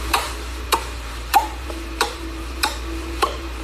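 Sharp clicks repeating at an even pace, about one every 0.6 seconds.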